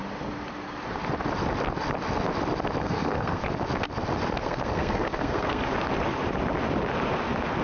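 Wind rushing over the microphone of a camera on a moving bicycle, a steady noisy roar that grows louder about half a second in and drops back near the end.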